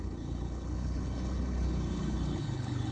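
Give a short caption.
Small motor scooter engine running as the scooter rides along.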